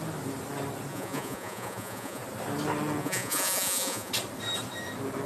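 Aluminium foil trays handled on a steel kitchen counter, with a loud, brief crinkling scrape about three seconds in and a few light clicks.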